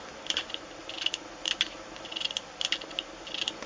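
Light clicking and tapping from a small 3D-printed resin model of a KingSong S18 electric unicycle being handled, its parts knocking together in little clusters of clicks about twice a second.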